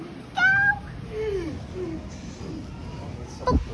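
A short, high-pitched, meow-like vocal cry about half a second in, followed by softer falling voice sounds, with a brief bump near the end.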